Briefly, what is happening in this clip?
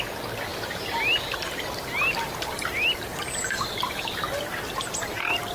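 Wildlife ambience of animal calls, with birds among them.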